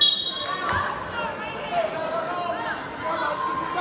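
A referee's whistle blows once, short and loud, as the wrestlers start from the referee's position. Then voices shout across the large gym.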